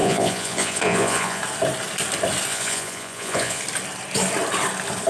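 Wooden spatula stirring cashews into thick chicken gravy in a nonstick pan, with soft scraping and a few light taps against the pan over faint sizzling.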